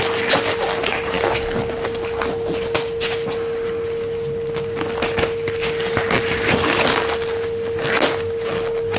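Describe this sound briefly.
Black disposable glove being pulled on and stretched over the hand: irregular snaps and crinkling rubs of the thin glove material.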